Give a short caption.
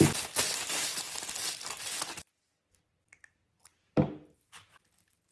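Aluminium foil being crumpled and pressed into a ball.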